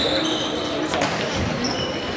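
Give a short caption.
Indoor football match in an echoing sports hall: the ball being kicked and bouncing off the floor several times, sports shoes squeaking on the hall floor, and indistinct shouts from players and chatter from spectators throughout.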